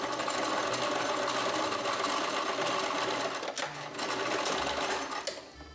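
Electric home sewing machine running at a steady speed, stitching a zigzag seam around the leg hole of a knit sweater. There is a brief click and hitch about three and a half seconds in, and the machine stops shortly before the end.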